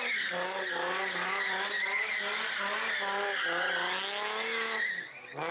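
Sports car doing donuts: the engine revs up and down in repeated surges while the tyres squeal continuously. The revs drop briefly about five seconds in, then rise again sharply.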